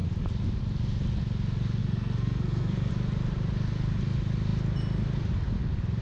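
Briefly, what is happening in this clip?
Bajaj Dominar 400's single-cylinder engine and exhaust running steadily as the motorcycle cruises, heard from the rider's position.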